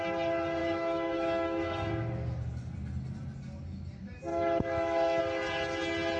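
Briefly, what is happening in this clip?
Freight train of tank cars and covered hoppers rolling past close by, wheels clattering over the rail joints.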